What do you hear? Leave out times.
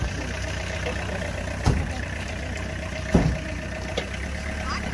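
A vehicle engine idling steadily, with crowd voices around it. A few short, sharp knocks come at intervals through it.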